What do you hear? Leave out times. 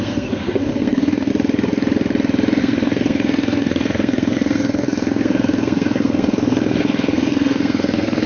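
Small motorcycle engine running while riding at low speed: a steady engine hum whose pitch rises and falls a little.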